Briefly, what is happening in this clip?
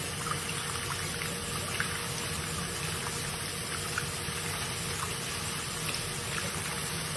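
Bathroom tap running steadily into a small plastic dipper full of water in the basin, with occasional small splashes.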